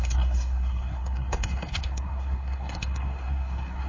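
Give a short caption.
Plastic dashboard trim of an EK Honda Civic being pried at with a plastic pry tool: scattered clicks and scrapes of plastic on plastic.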